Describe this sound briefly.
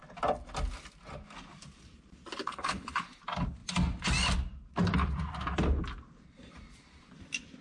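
Scattered clicks, knocks and rattles of hands unplugging connectors and lifting out the hybrid-system ECUs from a Honda Insight's IMA battery compartment.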